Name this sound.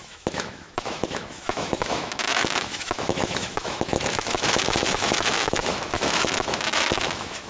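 firework cake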